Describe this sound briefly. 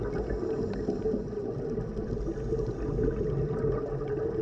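Underwater sound picked up by a dive camera.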